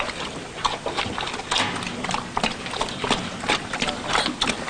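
Pigs eating from a feed trough: a quick, irregular run of faint clicks and smacks from their chewing and snouts working the feed.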